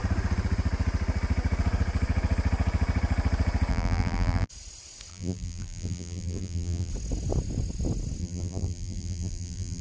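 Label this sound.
field ambience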